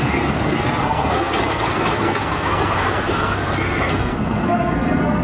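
A Philadelphia Toboggan Coasters wooden roller coaster train running along its wooden track with a steady rumble and clatter. Riders' voices are heard over it.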